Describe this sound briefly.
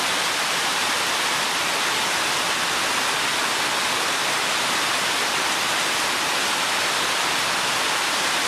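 Steady rain falling on a forest path, an even hiss.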